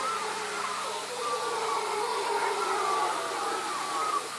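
Mantled howler monkeys howling: a long, hoarse, wavering drone whose pitch rises and falls, easing off near the end.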